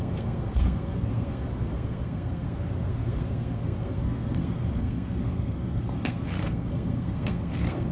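A steady low background hum with one dull thump on the work table about half a second in, and faint rustling of paper and cloth as a gloved hand presses paper squares flat over gold leaf on the silk.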